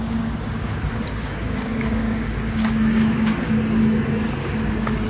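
A steady low engine-like hum over a low rumble, with a few faint clicks of footsteps and twigs as people walk through dry scrub.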